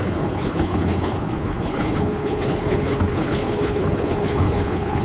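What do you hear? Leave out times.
New York City Subway 7 express train running at speed, heard from inside the car as it runs through a station without stopping. Steady wheel-on-rail rumble with a held motor whine and scattered rail-joint clicks.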